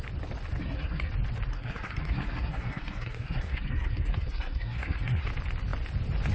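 Wind rumbling on the microphone of a camera riding on a moving e-mountain bike, with scattered crackles and clicks from the ride.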